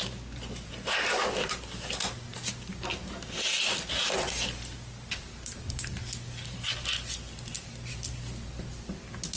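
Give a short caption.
Small neodymium magnetic balls clicking and snapping together as they are pressed, rolled and wrapped into shape by hand: irregular clicks and short rattling bursts throughout.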